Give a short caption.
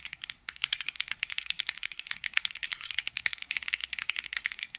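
Fast, continuous typing on a Geonworks W1-AT mechanical keyboard built plateless, with lubed SP-Star Meteor White switches and GMK Camping keycaps.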